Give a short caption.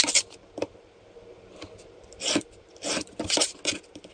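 Craft knife cutting printed paper on styrene board along a metal ruler.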